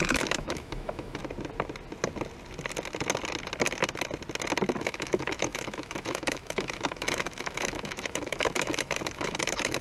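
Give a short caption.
Raindrops ticking and pattering on the camera housing of a rising high-altitude balloon payload, with wind noise.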